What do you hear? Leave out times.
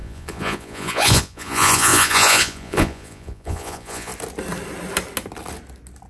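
Plastic packaging being handled, rustling and tearing.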